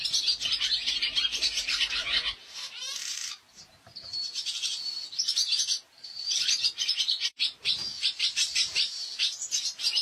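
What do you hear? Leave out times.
Barn swallow twittering.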